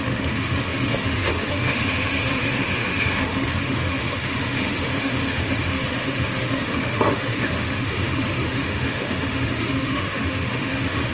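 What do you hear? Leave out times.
Marinated beef simmering in a pot as its liquid cooks down: a steady bubbling, sizzling noise over a constant low hum, with a few sharp clicks.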